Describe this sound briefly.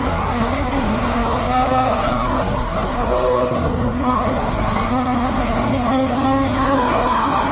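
Spec E30 BMW race car's inline-six engine heard from inside the cabin, pulling hard up through the revs, with the pitch dropping back at each gear change several times before climbing again.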